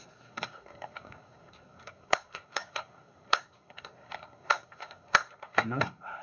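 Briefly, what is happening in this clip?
Irregular sharp plastic clicks and taps from handling a toy remote-control transmitter and working its sticks and switches.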